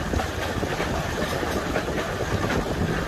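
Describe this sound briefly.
Diesel multiple unit's diesel engine running steadily.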